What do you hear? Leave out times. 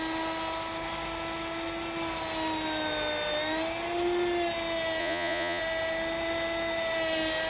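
Plunge router with a 3/8-inch rabbeting bit starting up and cutting a rabbet in the back edge of an oak case.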